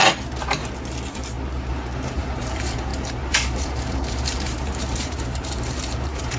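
Metal rack-mount bracket set down on a wooden desk with a short clatter at the start, then light clicks and small handling sounds, with one sharp click about three and a half seconds in.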